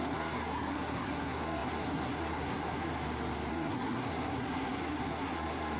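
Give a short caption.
JCB 205 tracked excavator's diesel engine running steadily at one pitch while the machine levers itself down off a trailer on its bucket.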